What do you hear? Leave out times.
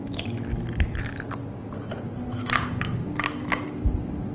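Eggs being cracked against the rim of a glass measuring jug and broken open.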